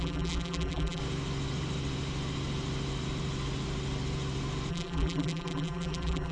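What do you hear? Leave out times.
Helicopter engine and rotor running with a steady, unchanging drone and a constant low hum.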